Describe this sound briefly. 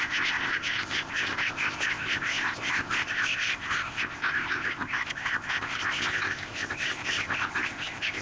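A flock of ducks quacking, many calls overlapping in a dense, continuous chatter.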